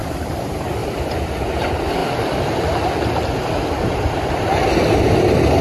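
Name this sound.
ocean waves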